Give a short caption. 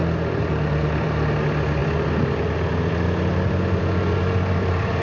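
Off-road 4x4 engine running steadily.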